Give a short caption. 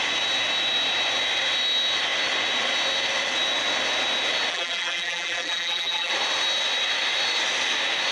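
Boeing 767's General Electric CF6-80C2 jet engines idling close by, a loud steady high metallic whine.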